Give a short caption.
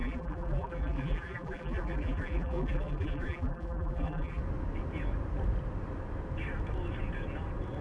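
Steady road and engine noise of a car at highway speed, heard from inside the cabin through a dashcam microphone, with indistinct voices under it.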